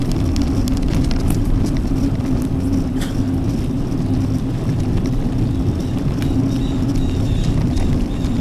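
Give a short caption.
Mountain bike rolling along a gravel and paved trail road: loud, steady wind rumble on the camera microphone mixed with tyre noise, over a steady hum and occasional small clicks.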